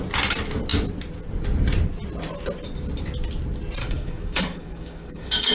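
Hand-operated chain hoist clicking and its chain rattling in scattered, irregular ticks while lowering a Caterpillar D6 clutch, with the loudest clicks near the end.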